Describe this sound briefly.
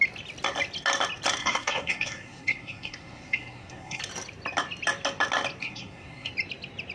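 Young chicks peeping in a steady run of high chirps.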